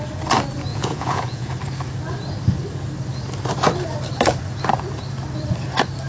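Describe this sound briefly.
A cardboard chainsaw-chain box handled close to the microphone: several sharp taps and knocks, over a steady low hum.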